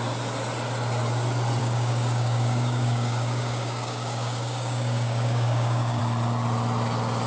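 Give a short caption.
Diesel engine of a Hino dump truck loaded with stone, labouring up a long steep grade in a steady low drone.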